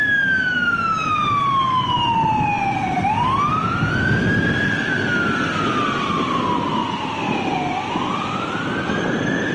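Fire engine siren on a slow wail, its pitch climbing quickly and then falling slowly, about once every five seconds, over a low rumble of engines and traffic.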